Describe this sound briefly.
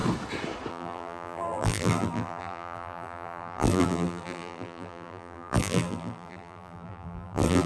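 Consumer fireworks cake firing aerial shots one after another.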